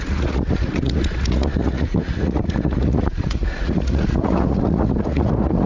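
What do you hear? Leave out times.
Wind buffeting the camera microphone over the steady rumble of mountain bike tyres rolling down a dirt and gravel trail, with scattered clicks and rattles.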